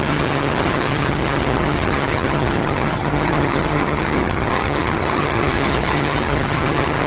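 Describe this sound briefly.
A Great Coasters International wooden roller coaster train running at speed over its wooden track, heard from on board. It makes a loud, steady rumble and rattle that does not let up.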